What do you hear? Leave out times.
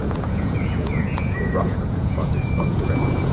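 Campfire crackling.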